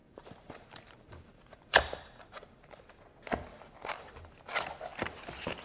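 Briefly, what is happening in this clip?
Small cardboard box being handled and opened by hand: scattered taps and papery rustles.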